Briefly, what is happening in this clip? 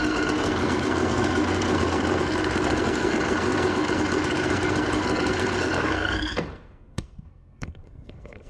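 Arctic Cat Mountain Cat 800 snowmobile's two-stroke twin engine running loud and steady.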